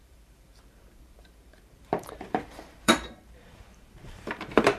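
Kitchen utensils being handled: a scatter of clinks and knocks as a food processor's blade and plastic bowl are handled, starting about two seconds in, with the sharpest knock about a second later.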